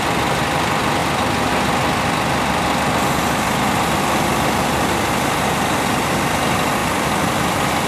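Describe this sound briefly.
Flatbed truck's engine idling steadily.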